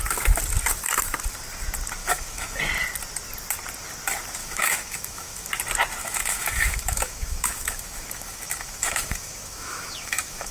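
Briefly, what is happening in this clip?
Scattered sharp clicks and crackles.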